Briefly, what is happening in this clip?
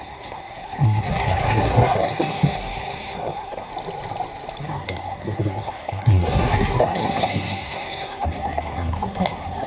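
Scuba diver breathing through a regulator, heard underwater.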